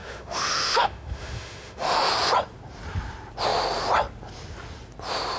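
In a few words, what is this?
breathing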